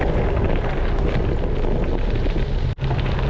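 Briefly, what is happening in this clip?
Wind rushing on the microphone over the rattle and crunch of a Canyon Grail gravel bike's tyres on a rough gravel trail at downhill speed.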